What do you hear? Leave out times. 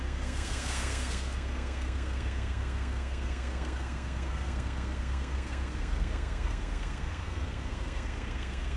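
City street ambience: a low, steady rumble of road traffic.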